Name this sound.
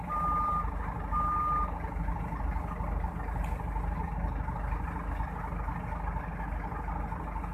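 reversing alarm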